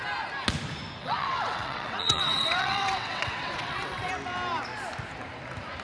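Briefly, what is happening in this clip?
Indoor volleyball rally in a large, echoing hall: players and spectators calling and shouting, with ball hits and bounces.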